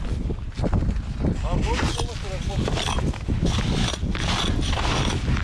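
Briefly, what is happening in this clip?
Wind buffeting the microphone in a steady low rumble, with repeated crunches, scrapes and clicks of a winter tip-up, its spool and line being handled in snow at an ice hole.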